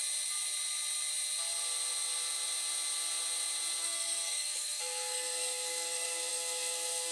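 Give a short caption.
Brass being machined.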